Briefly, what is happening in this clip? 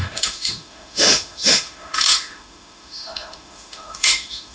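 Plastic parts of a 1976 toy USS Enterprise clicking and knocking as they are handled and pushed together.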